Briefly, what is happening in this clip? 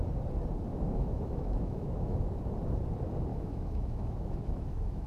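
Wind buffeting the microphone of a camera on a bicycle riding along a paved trail: a steady, gusty low rumble with no engine tone.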